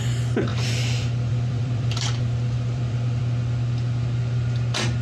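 A few soft clicks and taps, the strongest near the end, as a dog noses at a plastic treat-dispenser unit, over a steady low hum.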